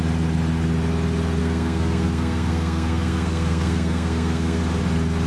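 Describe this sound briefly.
Cessna 172SP Skyhawk's four-cylinder Lycoming engine and propeller running steadily in the climb after takeoff, a loud, even drone heard inside the cabin.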